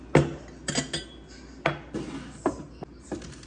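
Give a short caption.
Glass teapot and glass teaware handled on a wooden counter: a series of clinks and knocks.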